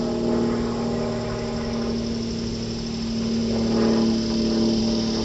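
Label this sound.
insects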